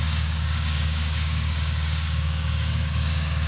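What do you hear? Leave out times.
Deutz-Fahr DX 3.75 tractor's diesel engine running steadily under load while driving a side-mounted mower through hay, getting gradually louder as the tractor comes closer.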